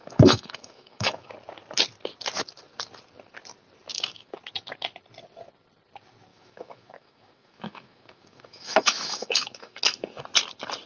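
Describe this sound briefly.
Close-miked eating through a clip-on microphone: chewing chicken curry and rice eaten by hand, with many wet clicks and lip smacks.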